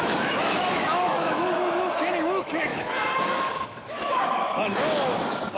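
Slams and thuds of wrestlers' bodies hitting the ring, under men's voices talking.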